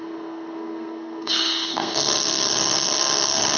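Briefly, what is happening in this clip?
TIG welding arc buzzing steadily on aluminium, AC current, as the corners of a small folded aluminium housing are welded. It comes in two long runs.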